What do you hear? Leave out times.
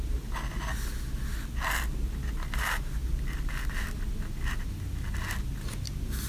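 Steel dip-pen nib scratching across paper in many short, irregular strokes, over a faint low hum.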